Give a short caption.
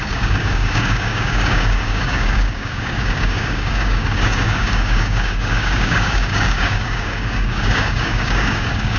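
Mercedes-Benz W126 on the move: steady engine, tyre and wind noise of a car cruising, with a deep rumble under a broad road hiss.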